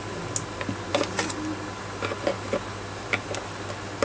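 Diagonal side cutters snipping off resistor leads on a circuit board: a scattering of small, sharp clicks at irregular intervals, over a steady low hum.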